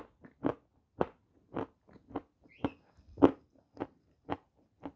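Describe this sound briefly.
Crunchy food being bitten and chewed close to the microphone.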